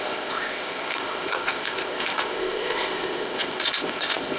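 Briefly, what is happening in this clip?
Cordless drill running in two steady bursts.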